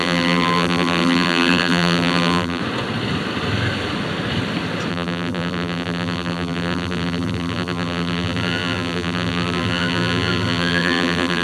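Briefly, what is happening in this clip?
Sport motorcycle engine heard from the rider's seat, its pitch rising and falling as the throttle is opened and eased in stop-and-go riding, over a steady rush of wind.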